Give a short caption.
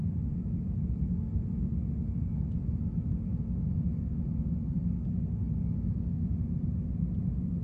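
Cabin noise of an Airbus A350-900 taxiing: a steady low rumble from its Rolls-Royce Trent XWB engines at taxi power and the rolling gear, with a faint steady hum.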